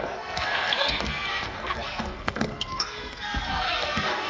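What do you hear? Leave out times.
Futsal play on a wooden indoor court: several sharp kicks of the ball and short squeaks of players' shoes on the floor, with players shouting.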